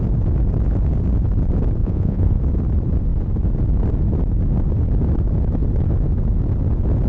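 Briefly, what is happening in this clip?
Cabin sound of a mid-engined NSX V6 sports car at track speed: a loud, steady mix of engine, road and wind noise, with wind noise on the microphone.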